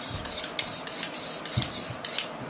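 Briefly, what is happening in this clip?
Hooked linoleum knife blade being honed on the rounded edge of an oiled soft Arkansas slip stone held in the hand: repeated short rubbing strokes of steel on stone.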